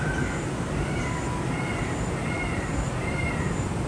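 A run of short, high-pitched animal calls, a few a second, over steady outdoor background noise.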